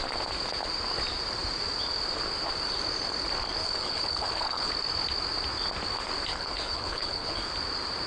達保農場, 達仁鄉台東縣 - early morning
early morning, Bird cry, Stream sound
Taitung County, Taiwan